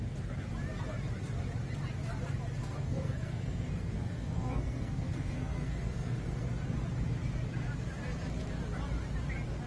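Food-truck generators running with a steady low hum, under the indistinct chatter of a street crowd.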